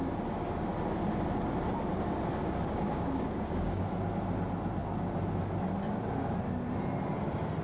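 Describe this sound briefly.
Running sound of a Hino PA-KR234J1 city bus heard from inside: a diesel engine drone with road noise, the engine note rising and falling several times as it drives.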